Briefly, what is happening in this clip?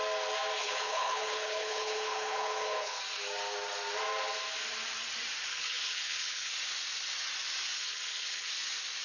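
Steam hissing steadily from the open cylinder drain cocks of AD60-class Beyer-Garratt steam locomotive 6029 as it moves slowly off.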